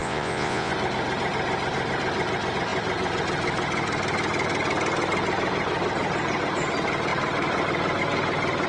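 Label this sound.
toy tractor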